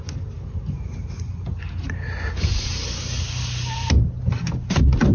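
A van's sliding side window pane being slid along its track, a short smooth scrape about halfway through, then three knocks as the pane and frame are bumped, the last two close together. A low steady hum runs beneath.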